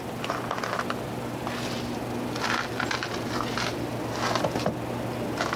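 Footsteps crunching in fresh powdery snow on a deck, coming in irregular clusters of soft crunches, over a steady low hum.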